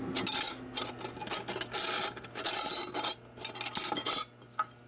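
Steel hand files scraping and clinking against one another as they are shuffled through in a metal tool-chest drawer, in a busy run of rasping slides and clinks that dies down near the end.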